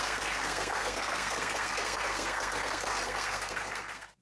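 Audience applause: many hands clapping in a dense, steady patter over a low hum, cutting off suddenly near the end.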